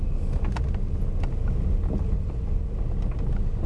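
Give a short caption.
Car cabin noise while driving slowly: a steady low rumble of engine and tyres, with scattered clicks and knocks.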